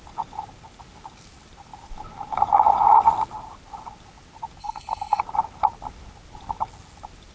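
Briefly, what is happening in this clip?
Underwater crackling and clicking picked up by a submerged camera on a fishing line. It comes in scattered bursts.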